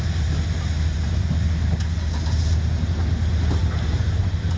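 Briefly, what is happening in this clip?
Empty intermodal well cars of a freight train rolling past: a loud, steady low rumble of steel wheels on rail, with a few faint knocks.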